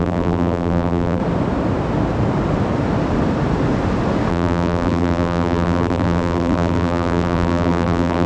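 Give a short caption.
Steady rush of a swift river running over rocks and riffles.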